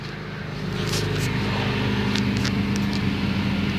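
A steady low mechanical hum, like a motor or engine running, with a few faint clicks.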